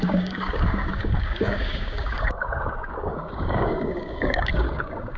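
Muffled underwater sound picked up by a submerged camera: water sloshing and bubbling with many small crackles and clicks over a low rumble. The higher sounds drop away abruptly about halfway through.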